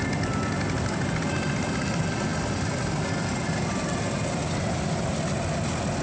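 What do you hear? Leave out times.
Old Massey-Harris combine harvester running, its engine and machinery making a loud, steady mechanical noise.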